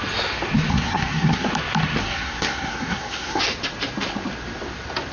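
Scattered clicks, taps and a few dull knocks from hand and tool work on a rear spoiler and the car's trunk lid, busiest in the first half.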